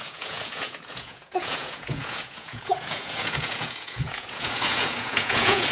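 Clear plastic parts bags crinkling as they are pulled open and handled, with K'nex pieces shifting inside. A couple of soft knocks come about one and a half and three and a half seconds in.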